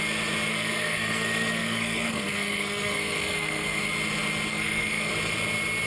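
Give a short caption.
Ginetta GT5 race car's engine running hard at high revs, heard from inside the cockpit with steady wind and tyre noise.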